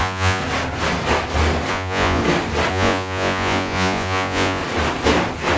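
Hands scrubbing shampoo into a wet Belgian Malinois's coat: quick, rhythmic rubbing strokes of wet fur.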